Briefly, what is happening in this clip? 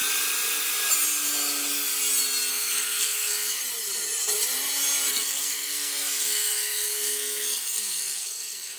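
Corded circular saw ripping a narrow strip off a glued-up wood panel. The motor's steady whine sags in pitch now and then as the blade loads in the cut.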